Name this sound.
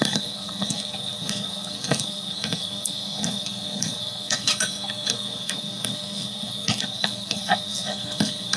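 chopsticks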